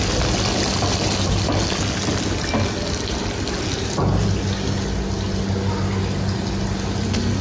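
Masala-coated fish shallow-frying in hot oil in a pan: a steady, bright sizzle, with several sharp pops of spattering oil.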